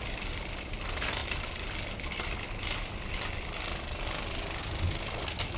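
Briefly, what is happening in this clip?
Small motor and gears of a battery-operated moving butterfly cat toy running with a steady ratcheting whir.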